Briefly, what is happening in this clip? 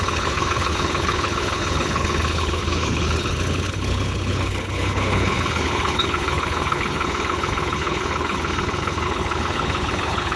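New Holland TT55 tractor's diesel engine running steadily with an even knocking beat.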